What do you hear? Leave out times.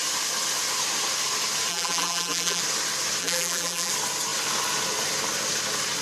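Chunks of raw beef sizzling steadily in hot oil in a kazan as they are added a few at a time, searing for plov.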